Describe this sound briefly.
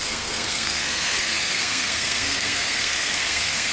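Robotic MIG welding torch arc crackling and hissing steadily as it lays a weld bead on steel.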